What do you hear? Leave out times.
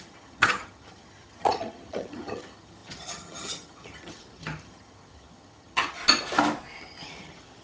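Kitchen work sounds: irregular short knocks and clinks of cookware and utensils being handled at a counter and stove.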